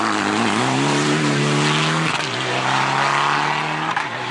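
Mitsubishi Lancer Evolution rally car accelerating hard out of a corner, with gravel spraying from the tyres at first. The engine climbs steadily in pitch, with an upshift about two and a half seconds in and another near the end.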